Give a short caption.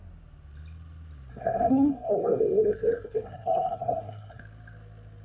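HMT 5911 tractor's four-cylinder diesel engine running while its front dozer blade pushes soil and banana stalks, with a steady low hum.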